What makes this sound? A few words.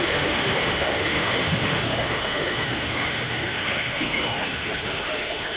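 steam tunnel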